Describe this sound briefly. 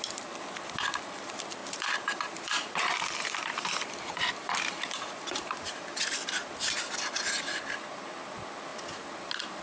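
Hands handling a TP-Link USB Wi-Fi adapter and its USB cable, plugging the cable into the adapter's small plastic housing: scattered small plastic clicks, taps and rustles that come in clusters, over a steady faint hiss.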